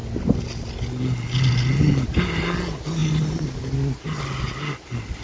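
A low voice humming without words, moving between short held notes.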